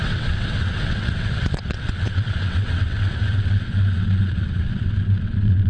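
Sports car's engine running hard at speed, heard from a camera mounted on the car's exterior and buried under a steady rush of wind noise, with a few faint clicks about one and a half seconds in.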